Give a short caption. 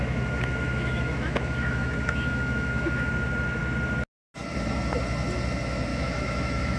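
Fire engine's engine and built-in water pump running steadily while it feeds a hose line, a high steady whine over a low drone.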